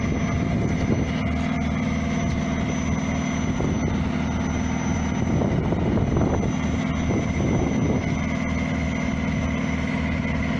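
Heavy diesel engine running steadily, an even drone with a faint high whine above it.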